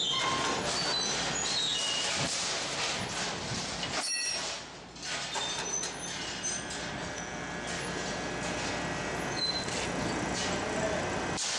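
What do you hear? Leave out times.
Hoist chains clinking and steel scraping against steel as a freshly hot-dip galvanized Land Cruiser frame is swung on chains and lowered onto a concrete floor. The sound is a busy clatter full of many short, high-pitched metallic squeals and clinks.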